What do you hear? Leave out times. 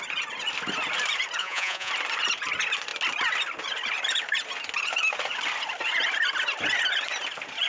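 A continuous clutter of short, overlapping high-pitched squeaks from rubber shoe soles on a smooth concrete floor, with a few sharp clicks scattered through it.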